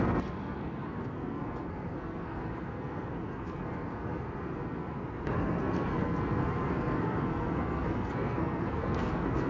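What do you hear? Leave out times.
Steady airliner cabin noise, a low rumble and hiss from the engines and air system.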